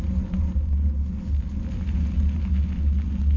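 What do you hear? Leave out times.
Steady low rumble of a small, slow vehicle travelling along a gravel path, with its drive and tyres running continuously.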